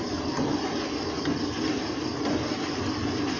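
Steady rushing noise of a pot of water heating on a gas stove, with a few faint taps of a wooden spoon stirring the pot as palm sugar dissolves.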